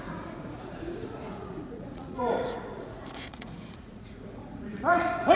Bradfield, Reading, West Berkshire, UK - Karate Grading Ambient
X-Y ambient recording of those undertaking their Karate gradings at Bradfield College. This section was recorded during the set-piece 'katas' following the instruction of the teacher or 'Sensei'. Recorded using the onboard microphones of the Tascam DR-05.